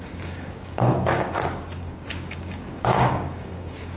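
Handling clicks and knocks from tying a wired fabric flower stem with thread over a cutting mat: a few light clicks from about a second in, and the loudest knock near three seconds, as the spool of thread is set back down.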